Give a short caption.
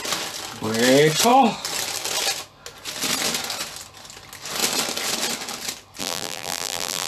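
Baking paper crinkling and rustling in irregular bursts as it is handled and folded by hand.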